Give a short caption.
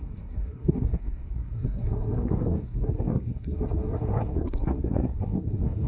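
Strong wind buffeting the microphone.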